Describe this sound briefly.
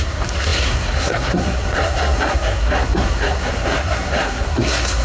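Newfoundland dog breathing and making small wet mouth clicks and smacks close to the microphone, faint and irregular, over a low rumble.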